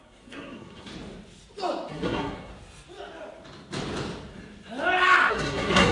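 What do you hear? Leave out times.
Stage fight: men grunting and crying out as they grapple, with heavy thuds of bodies thrown onto the stage floor.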